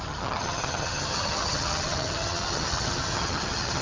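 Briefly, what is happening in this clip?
Electric racing kart's motor whining, its pitch rising several times as the kart speeds up, over a loud rushing rumble of wind and tyres on the onboard microphone.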